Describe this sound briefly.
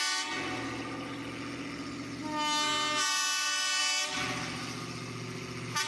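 1928 Plymouth gas locomotive No. 26 approaching with its engine running at a low steady hum that grows louder. Its horn sounds for the grade crossing.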